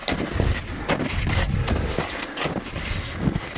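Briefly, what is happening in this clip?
Hunting skis crunching and swishing through snow in irregular strides, with wind rumbling on the microphone.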